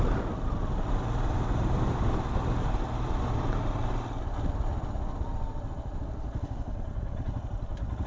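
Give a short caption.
Royal Enfield Himalayan's single-cylinder engine running steadily as the motorcycle climbs a hill road, heard from the rider's seat.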